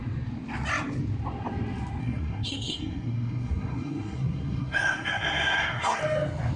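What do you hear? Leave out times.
Domestic chickens feeding.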